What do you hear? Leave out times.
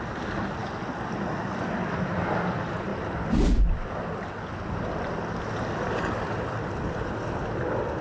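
Sea waves washing against the rocks of a jetty, with wind buffeting the microphone.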